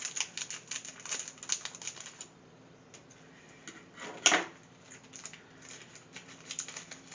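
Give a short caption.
Scissors snipping and crinkling open a Pocky snack wrapper: a run of small clicks and crackles.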